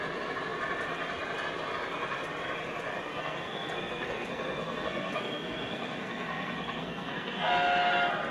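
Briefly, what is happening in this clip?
O gauge model trains rolling steadily over the track, a continuous rumble and clatter of wheels.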